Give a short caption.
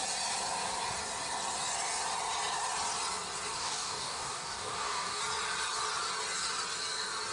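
Bulleid Battle of Britain class steam locomotive 34053 pulling away with steam hissing.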